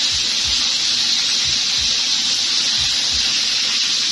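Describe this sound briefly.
Pork ribs sizzling steadily in hot oil in a stainless steel wok, an even hiss throughout.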